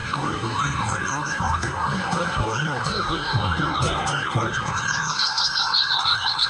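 Ambulance siren yelping in fast rising-and-falling sweeps, about three a second, over low road-traffic rumble. A second, higher warbling tone joins in over the last couple of seconds.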